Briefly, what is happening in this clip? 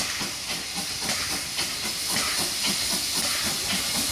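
GWR 2800 class 2-8-0 steam locomotive No. 2857 pulling away with a train of coaches. Its exhaust beats mix with a loud hiss of steam from the open cylinder drain cocks, and the sound grows louder as the engine draws near.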